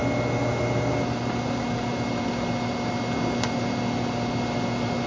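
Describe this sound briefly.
Room tone.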